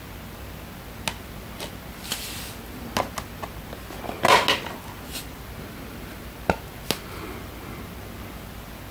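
Plastic clicks and taps of Blu-ray discs being pressed onto and pulled off the centre hub of a clear multi-disc plastic case. The loudest is a sharp double snap about four and a half seconds in, with a few lighter clicks before it and two more a couple of seconds later.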